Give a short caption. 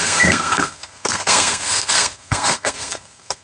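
Handling noise from multimeter test leads and probes: a close run of small plastic and metal clicks and rattles as the probes are picked up and set against a battery.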